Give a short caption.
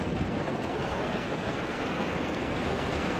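Steady wind buffeting the camera microphone during a tandem descent under an open parachute canopy, a continuous rushing noise with no break.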